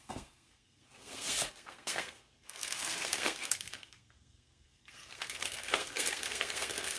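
Hands rummaging in a cardboard shipping box: cardboard scraping and plastic packaging crinkling in short, scattered bursts, turning into steadier rustling from about five and a half seconds in.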